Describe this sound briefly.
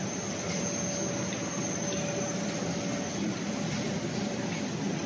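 Automatic rigid box making machine running.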